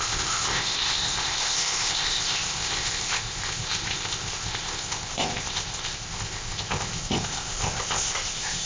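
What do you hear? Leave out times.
Boiled taro-leaf and lentil mash sizzling in hot oil with fried onion and garlic in a nonstick kadai, stirred with a wooden spatula that scrapes and taps against the pan.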